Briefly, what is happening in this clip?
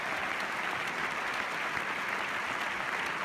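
Large theatre audience applauding steadily: a dense, even wash of clapping.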